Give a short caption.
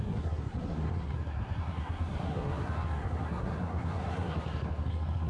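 Suzuki motorcycle engine of a sidecar tricycle running at low speed, a steady low drone, with road and passing-traffic noise.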